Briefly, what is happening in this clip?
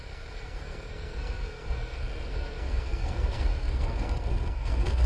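Piaggio MP3 500 scooter's single-cylinder engine running under way, with heavy wind rumble on the microphone.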